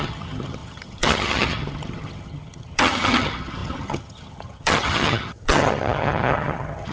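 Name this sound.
pistol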